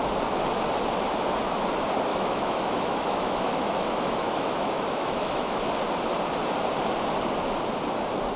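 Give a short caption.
Pacific Ocean surf breaking continuously on the beach, a steady wash with only slight swells in loudness, mixed with wind blowing, including a low buffeting rumble of wind on the microphone.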